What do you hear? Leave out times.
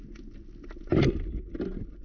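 Underwater sound picked up by a camera below the surface: muffled rushing and gurgling water, with sharp knocks and clicks scattered throughout.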